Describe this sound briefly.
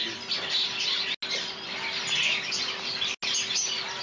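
A crowd of canaries chirping and twittering all at once in a dense, high chatter.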